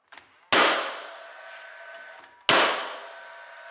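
Cordless nail gun firing twice, about two seconds apart, driving nails into wooden door casing. Each shot is a sharp crack followed by a ringing that dies away over a second or two.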